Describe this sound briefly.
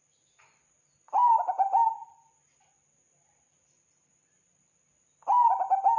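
Zebra dove (perkutut) cooing.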